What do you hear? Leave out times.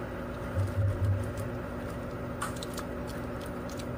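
Silicone spatula scraping a soft cottage-cheese casserole mixture out of a bowl into a glass baking dish: quiet scrapes, soft knocks and scattered light clicks, over a faint steady hum.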